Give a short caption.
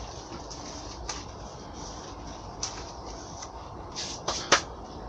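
Hands brushing and pressing compost level across a plastic cell seed tray, faint scraping with scattered light plastic knocks and taps.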